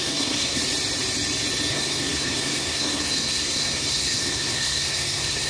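Petrol-engined walk-behind concrete floor saw running steadily and loud: an even hiss with a thin, steady high whine over the engine.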